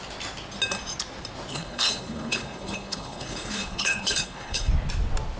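Metal fork and spoon clinking and scraping against a plate during a meal: several sharp, separate clinks with a short ring.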